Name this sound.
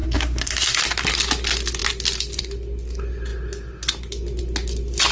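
booster pack wrapper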